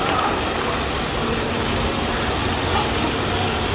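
Road traffic: a motor vehicle's engine running with a steady low drone over general street noise.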